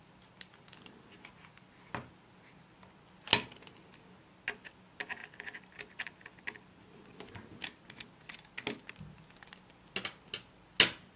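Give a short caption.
Irregular small clicks and taps of a precision screwdriver and small parts being handled on an opened iPhone 6s during a screen replacement.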